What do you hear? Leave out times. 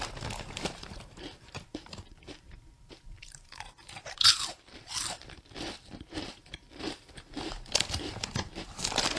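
Close-miked crunching and chewing of a crunchy watermelon churro snack, in separate bouts with quiet pauses between them.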